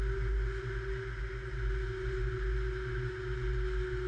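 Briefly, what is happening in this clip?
Light-rail train running along its track.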